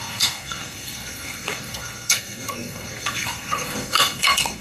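Metal spoon clinking and scraping against a glass plate heaped with fried pork ribs and farofa, in a few scattered sharp clicks, with the loudest two close together near the end.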